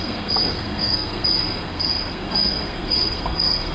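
A cricket chirping, a short high-pitched chirp about twice a second, over low background noise.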